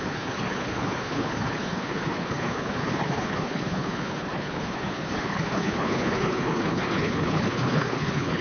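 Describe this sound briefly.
Steady city street traffic noise from passing cars and buses.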